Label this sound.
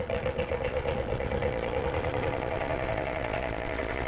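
tractor engine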